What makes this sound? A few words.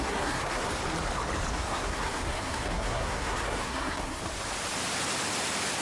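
water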